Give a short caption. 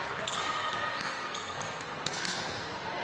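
Echoing sports-hall hubbub between volleyball rallies: many players' voices talking and calling out, with scattered ball bounces and thuds on the hardwood floor.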